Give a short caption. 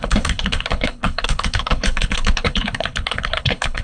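Machenike KT68 Pro mechanical keyboard with Gateron North Pole switches and translucent ABS OEM-profile keycaps being typed on continuously: a fast, dense stream of key clacks.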